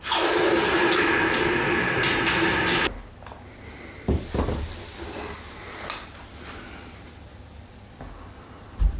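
Red-hot steel billet clamp quenched in water: a loud hiss with steady tones that lasts about three seconds and cuts off, then a clunk as the cooled clamp is set back down on the kiln shelf, with a sharp click and another thump near the end.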